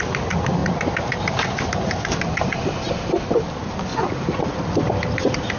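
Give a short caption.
A flock of hens clucking softly, a few short low clucks scattered through, over a fast run of high ticking that goes on throughout.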